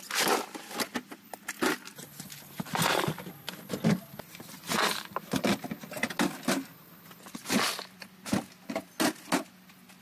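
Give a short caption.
Repeated gritty scrapes and knocks of a hand tool working dry soil and stones over a buried drainage pipe.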